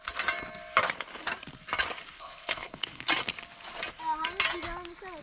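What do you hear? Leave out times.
Steel shovel scraping into dry stony soil and tossing earth and stones onto a pile, a continual run of scrapes with gravel rattling and clinking.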